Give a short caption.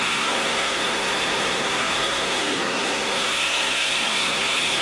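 Light airplane's engine and propeller running steadily in flight, heard from a recorder taped under the wing, with a constant rush of air.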